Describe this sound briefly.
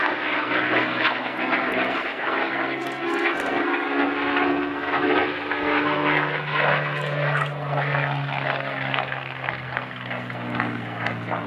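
Fiat G.59's Rolls-Royce Merlin V12 engine on a low pass.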